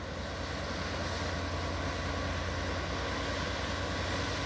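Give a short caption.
Diesel engines of a Jordan spreader, powered by a Detroit Diesel, and the Canadian Pacific SD30C-ECO locomotive pushing it, running steadily as the spreader plows dirt along the track. The sound grows louder as the machine comes close.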